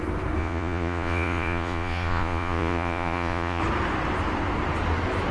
Krnjevo, Rijeka, soundscape
Field recording, soundscape
rec. setup: M/S matrix-AKG mics (in Zeppelin mounted on Manfrotto tripod)>Sound Devices mixer. 88200KHz